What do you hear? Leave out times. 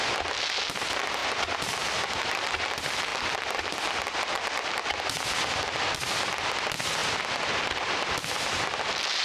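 Aerial fireworks shells bursting in a dense, unbroken barrage of rapid bangs.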